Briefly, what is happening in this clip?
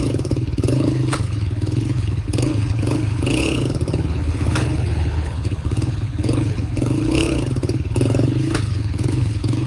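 Honda CG125's single-cylinder four-stroke engine running on the test run after a clutch plate replacement.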